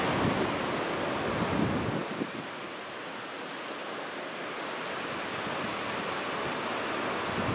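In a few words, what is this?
creek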